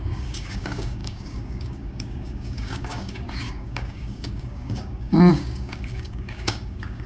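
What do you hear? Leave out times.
Tarot cards being turned over, slid and laid down on a table: light taps and soft rustles of card stock.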